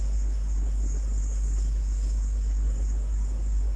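Steady low hum with a faint, even high-pitched hiss, unchanging throughout and with no other events: background noise of the recording between the instructor's remarks.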